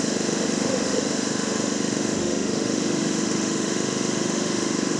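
An engine idling steadily, with a fast, even throb.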